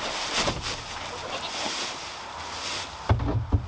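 Dry hay rustling as a square hay bale is lifted and handled, then a few dull thumps near the end as the bale is set down on end.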